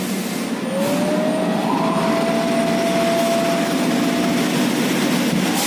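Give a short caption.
Steady machine hum and rumble.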